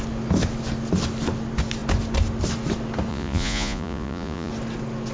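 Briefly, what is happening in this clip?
Bread dough being handled: a plastic bench scraper scraping around a plastic dough tub.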